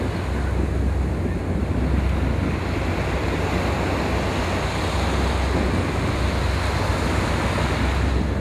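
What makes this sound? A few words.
waves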